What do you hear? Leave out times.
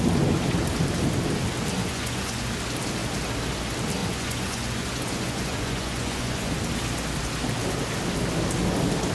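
Thunderstorm: steady rain hissing throughout.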